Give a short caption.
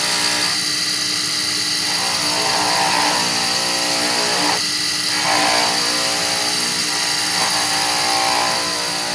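Belt grinder running steadily as a Bowie knife's pakkawood handle is shaped against the belt.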